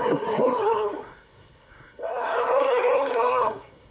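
Asian elephant calf calling in distress as it is dragged out of deep mud by a rope: two long, harsh calls, the second starting about two seconds in and lasting about a second and a half.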